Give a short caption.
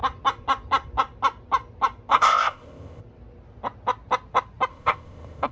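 Hens cackling.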